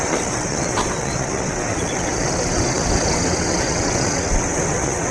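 A steady high-pitched hiss throughout, with a few faint light clicks near the start as a metal stove burner is handled on top of a small LPG gas cylinder.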